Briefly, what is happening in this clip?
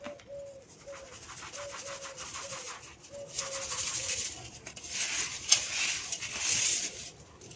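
Hands scooping, pressing and rubbing loose sand in a plastic tub.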